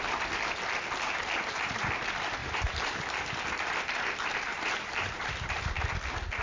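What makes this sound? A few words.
audience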